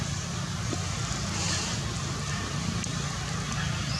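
A steady low rumble with a faint tick about three seconds in.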